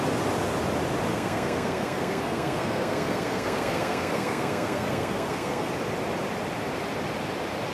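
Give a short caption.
Ocean surf breaking on a sandy shore.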